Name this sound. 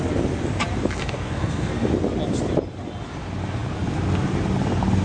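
car engine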